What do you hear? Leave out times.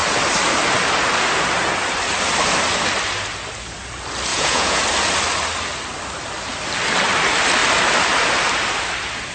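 Shallow surf washing up over sand.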